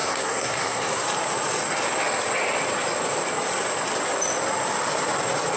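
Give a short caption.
Steady high-pitched insect drone over faint outdoor ambience, with a few soft clicks.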